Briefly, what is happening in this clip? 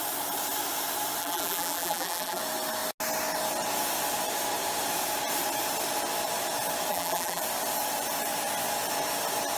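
Small high-intensity gas micro burner running full, its tube glowing red-hot.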